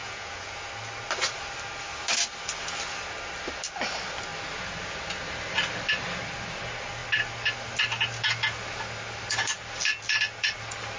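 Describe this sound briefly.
Small metal clinks and clicks of a hand tool and loose fasteners as the screws of a BMW R100GS timing chain cover are undone: a few separate clinks.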